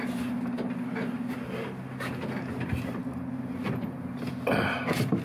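A steady low mechanical hum, with a few faint scrapes and knocks and a brief louder noise about four and a half seconds in.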